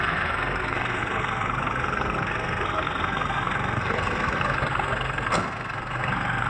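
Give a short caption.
A motor vehicle engine idling steadily amid street traffic noise, with indistinct voices of a crowd talking.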